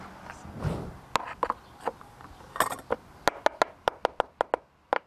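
Sharp clicks and taps of a metal spoon and fingers on a plastic measuring cup while pancake mix is spooned in and levelled. Scattered knocks at first, then a quick run of about ten taps near the end.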